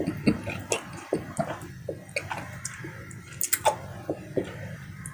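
A mouth chewing a large wad of five pieces of Bubblicious bubble gum, making irregular wet clicks and smacks.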